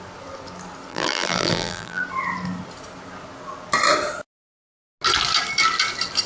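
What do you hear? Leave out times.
A spoon scraping and clinking against a stainless steel pot while penne in thick béchamel sauce is stirred, in several short bursts.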